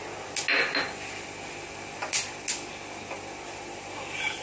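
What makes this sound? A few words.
spatula and pan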